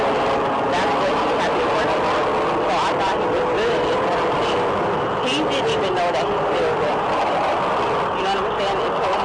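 A woman talking, her words muffled under loud, steady noise.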